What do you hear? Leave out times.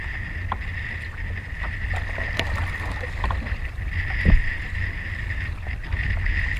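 Wind buffeting the microphone of a deck-mounted camera on a sea kayak crossing choppy water, with splashes of waves and knocks against the hull.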